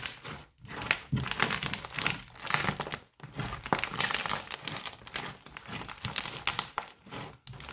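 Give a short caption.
Crunchy slime packed with small beads being squeezed and kneaded by hand, crackling and crunching densely.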